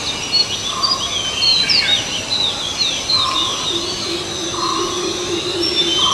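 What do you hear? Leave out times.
Several small birds chirping and trilling in quick high notes.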